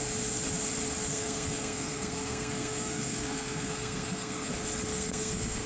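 Off-road SUV's engine running steadily, with a steady whine over a low rumble.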